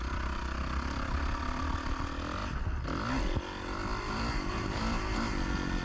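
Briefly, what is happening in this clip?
Motocross dirt bike engine heard on board, revving up and falling back again and again as the rider accelerates, shifts and rolls off the throttle around the track.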